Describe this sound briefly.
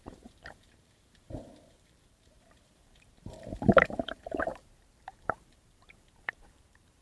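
Underwater sound picked up through a camera's waterproof housing: scattered sharp clicks and knocks.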